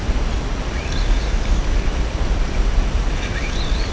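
Low, uneven rumble of wind on the camera microphone, with faint short high chirps about a second in and again near the end.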